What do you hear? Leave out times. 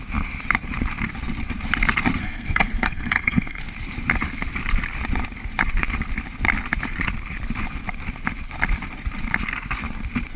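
Mountain bike ridden fast down a dirt singletrack: a continuous rumble of knobby tyres on dirt, with frequent sharp clicks and knocks as the bike rattles over bumps and roots.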